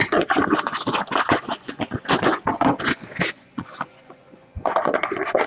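Cardboard trading-card boxes handled on a wooden table: a quick run of sharp taps, knocks and scrapes as they are set down and moved. After a brief pause, a box is gripped and worked open with scratchy cardboard rubbing and clicks near the end.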